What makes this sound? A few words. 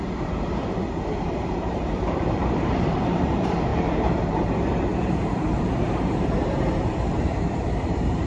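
subway train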